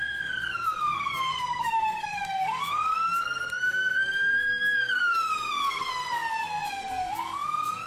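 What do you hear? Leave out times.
Ambulance siren wailing.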